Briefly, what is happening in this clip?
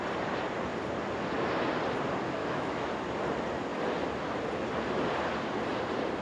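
Airbus A350-941 on final approach.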